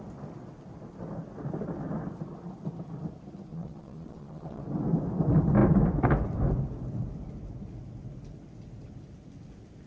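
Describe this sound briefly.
A long peal of thunder.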